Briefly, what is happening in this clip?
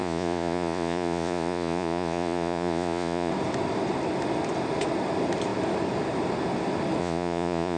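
Steady cabin roar of an airliner in flight, engine and airflow noise heard from a window seat over the wing during the descent.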